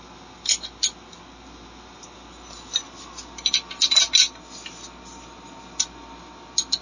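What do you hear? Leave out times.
Small spray gun parts clicking and clinking as they are handled and fitted by hand: scattered sharp clicks.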